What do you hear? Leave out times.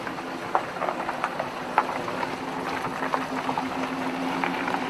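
Pickup truck rolling slowly past on a wet, slushy road: a steady engine hum under the hiss and crackle of tyres through slush and water.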